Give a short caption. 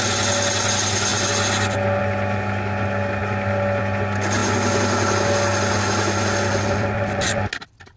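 Metal lathe running, its motor and gears humming steadily, while a lathe tool turns down a piston casting with a steady high cutting noise.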